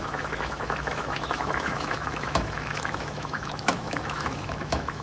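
Tomato sauce of a meatball and potato stew bubbling in a pot on the stove, with many small pops and spits over a low steady hum.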